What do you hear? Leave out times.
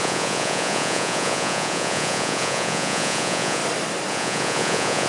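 Whitewater of a tidal rapid rushing steadily at close range, a continuous noise of breaking, churning water from a standing wave during a very large tidal flow.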